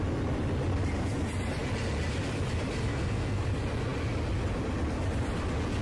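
Union Pacific intermodal freight train's double-stack container and trailer cars rolling past: a loud, steady rumble of steel wheels on the rails.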